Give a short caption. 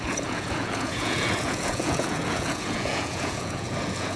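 Walk-behind broadcast spreader being pushed over grass with its hopper open, its wheels rolling and its spinner throwing fertilizer granules: a steady, even noise.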